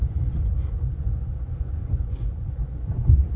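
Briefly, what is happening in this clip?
Road rumble inside a car's cabin as it drives slowly over a rough dirt road.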